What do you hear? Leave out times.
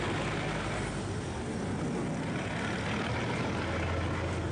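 Cargo barge's engine running steadily as the barge passes close by.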